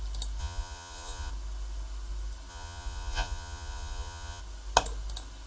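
A handful of separate computer mouse clicks, spaced irregularly, over a low steady hum.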